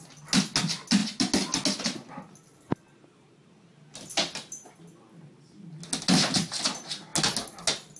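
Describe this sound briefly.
A medium-sized dog barking at a moth in four quick bouts of sharp barks, with short pauses between.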